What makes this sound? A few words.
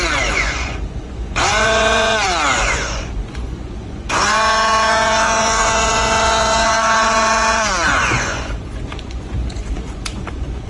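hand blender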